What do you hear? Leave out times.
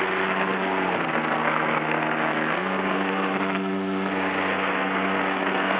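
HobbyZone Super Cub's brushed electric motor and propeller whining steadily, picked up close by the plane's onboard camera over a constant hiss. The pitch drops and climbs back several times as the throttle is eased and opened, ending on a steady, higher note.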